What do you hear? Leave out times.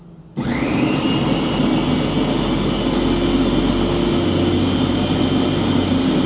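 Electric food chopper with a stainless steel bowl running, chopping bell pepper.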